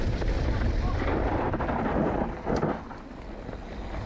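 Wind buffeting the microphone and the rumble of a mountain bike rolling over a rough trail, with a few sharp knocks. The noise eases off about three seconds in.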